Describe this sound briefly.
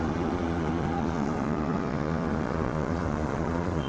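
Cat 320D excavator's diesel engine running steadily under load as the machine climbs on its tracks onto a trailer.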